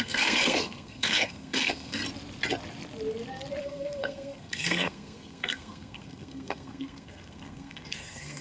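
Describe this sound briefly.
A spatula stirring and scraping chicken leg pieces in a sizzling spice gravy in an earthenware pot, in irregular strokes over a steady low sizzle.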